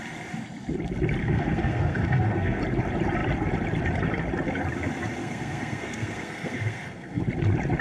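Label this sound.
scuba regulator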